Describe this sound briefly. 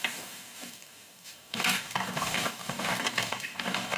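Hands handling and rustling a pack of hair bobbles and other shopping items, a string of small crackles and clicks.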